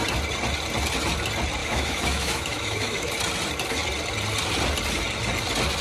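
Automatic lamp-holder screw-shell forming machine running: a steady mechanical clatter of gears, cams and linkages, with many small metallic clicks.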